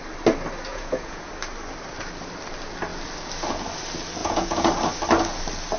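Chopped onions and garlic sizzling in oil in a metal pot as a wooden spatula stirs and scrapes them. There is a sharp knock of the spatula against the pot about half a second in, and a cluster of scraping strokes near the end.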